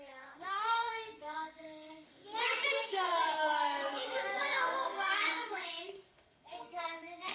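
Children's high-pitched voices talking and calling out with no clear words, loudest from about two and a half to five and a half seconds in.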